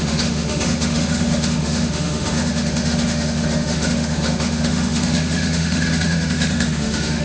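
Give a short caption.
A motor running loudly with a steady low hum.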